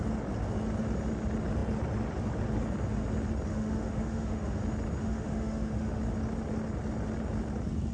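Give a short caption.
Toyota 2JZ inline-six engine idling steadily, with a constant low hum.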